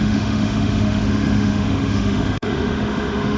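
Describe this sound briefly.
Caterpillar D6R XL bulldozer's diesel engine running under load as the dozer pushes soil with its blade.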